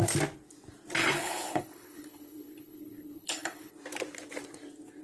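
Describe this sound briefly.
Handling noise as a plastic basin of dried fish is moved and set down on a kitchen scale: scattered knocks and clatters.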